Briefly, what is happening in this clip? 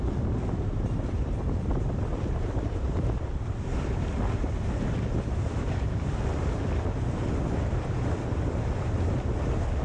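Heavy wind buffeting on the microphone with rushing water and spray from a speedboat running fast over choppy sea, and splashes of spray now and then.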